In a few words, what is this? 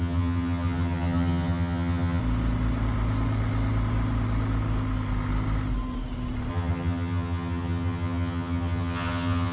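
dump truck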